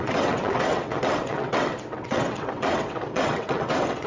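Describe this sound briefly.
Mechanical power hammer pounding red-hot steel blade stock on its anvil in rapid, evenly repeated blows.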